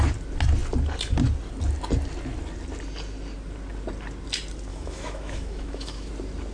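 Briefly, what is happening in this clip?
Close-miked eating sounds: chewing and biting, with scattered sharp clicks and soft thumps as fingers mix rice and curry on a steel plate.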